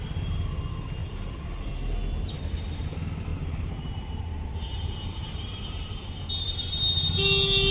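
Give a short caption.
Busy street traffic: a steady rumble of engines, with vehicle horns honking.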